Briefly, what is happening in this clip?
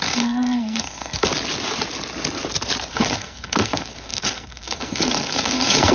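Paper wrapping and cardboard product boxes being crinkled, rustled and shuffled by hand while a package is unpacked, with several sharp knocks of boxes against each other.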